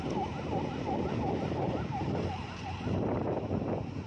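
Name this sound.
siren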